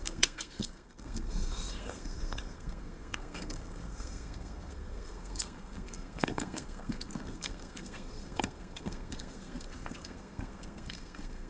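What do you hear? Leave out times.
Close-miked chewing and biting of two people eating watery rice (panta bhat), with frequent short wet clicks and crackles and the squish of fingers mixing the soaked rice on steel plates.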